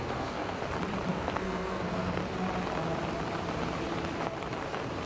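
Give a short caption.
Steady rain falling on broad lotus leaves, an even patter with no break.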